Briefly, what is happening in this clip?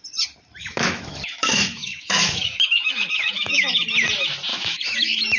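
A flock of house sparrows chirping, with common mynas among them.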